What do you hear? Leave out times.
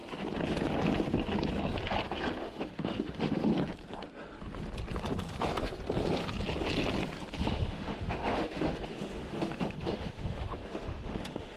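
Mountain bike descending a dirt trail: knobby tyres rolling over dirt and dry leaves, the bike rattling and knocking over bumps, with wind rushing on the microphone. The noise surges louder in stretches as speed picks up.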